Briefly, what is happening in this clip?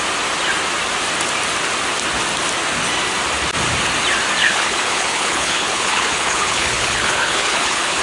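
Steady loud rushing of a pot of water boiling hard over the fire.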